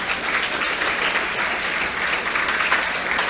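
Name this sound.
applause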